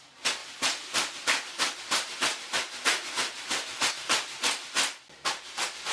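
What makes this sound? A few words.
bath broom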